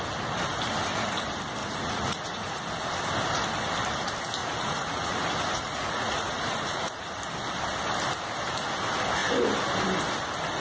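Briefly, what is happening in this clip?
Heavy rain falling steadily.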